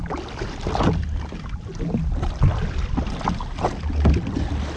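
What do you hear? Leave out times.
Wind buffeting the microphone and water slapping against the hull of a drifting jet ski, with many short knocks.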